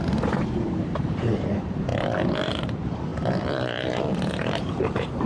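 Elephant calls: low grunting rumbles throughout, with two short higher, wavering calls about two and three and a half seconds in.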